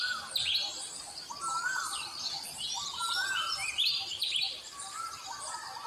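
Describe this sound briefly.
Forest birdsong.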